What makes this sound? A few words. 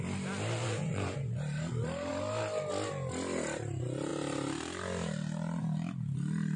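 dirt bike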